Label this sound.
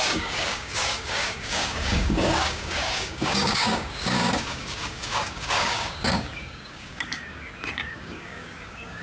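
wall rubbing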